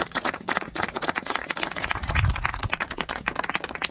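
A small crowd applauding, many hands clapping at once.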